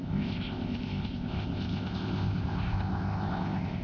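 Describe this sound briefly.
Douglas DC-3's twin radial piston engines running at takeoff power as the airliner rolls down the runway, lifts off and climbs away.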